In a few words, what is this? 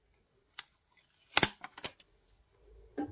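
sticker peeling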